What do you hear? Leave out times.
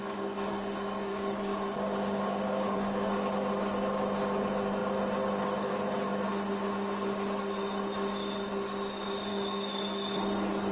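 A few light metal clinks as a rod is set in a lathe's three-jaw chuck.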